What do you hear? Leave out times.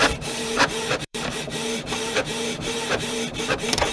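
Printer running.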